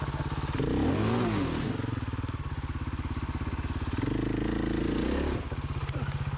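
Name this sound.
dirt bike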